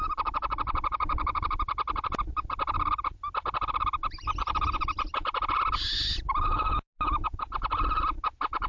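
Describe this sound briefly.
Barn owls in the nest giving long, rasping, rapidly pulsed calls at a steady pitch, in several runs broken by short gaps.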